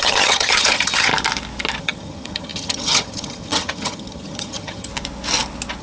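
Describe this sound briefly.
Kitchen handling sounds: scattered light knocks and scrapes of a knife, utensils and food on a wooden cutting board and wooden plate.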